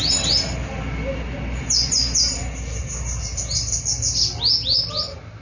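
Bananaquits calling during a fight: rapid runs of high, thin, downward-slurred chirps in three quick bursts.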